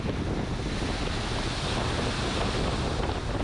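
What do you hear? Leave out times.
Strong wind noise rumbling on the microphone over the steady wash of breaking surf.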